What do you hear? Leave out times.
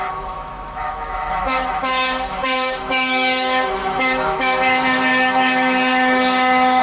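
Several truck air horns blaring together in long, overlapping held blasts at different pitches, sounded continuously by a passing convoy of lorries in salute.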